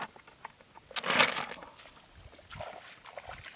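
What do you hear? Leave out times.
Shallow water sloshing and splashing in a flooded, muddy rice field.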